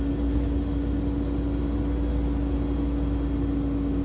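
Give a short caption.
LiAZ-5292 city bus heard from inside the cabin while driving: a low engine drone with a whine that climbs and drops several times as it pulls away and changes gear.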